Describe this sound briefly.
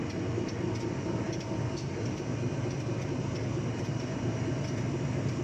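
Two-colour napkin paper printing and folding machine running steadily: a continuous mechanical rattle of its rollers and drive, with many fine ticks and an even level throughout.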